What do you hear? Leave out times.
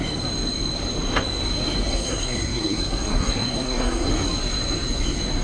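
New York City Subway R142A car running with its wheels squealing.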